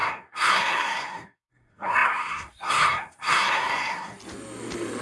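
Harsh monster-like growls from a voice, six of them in two groups of three, each under a second long with short breaks between.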